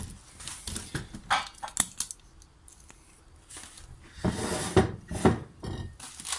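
Handling noises around a large glass jar of cornelian cherries: a paper sugar package rustling and a hand moving among the berries, with a few louder short sounds close together about four and a half seconds in.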